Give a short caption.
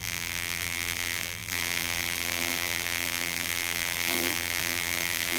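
Self-serve car wash high-pressure wand spraying water with a steady hiss.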